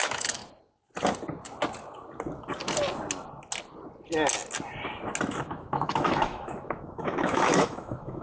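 Handling noise from hands working pipe fittings: uneven rustles, clicks and knocks, with low indistinct voices. The sound cuts out completely for a moment about half a second in.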